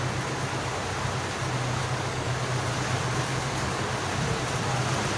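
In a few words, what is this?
rain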